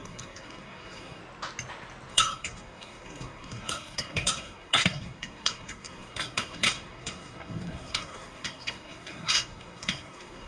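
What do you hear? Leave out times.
Cutlery clinking and scraping on dinner plates as people eat: many short, irregular clinks scattered throughout, over a faint steady hum.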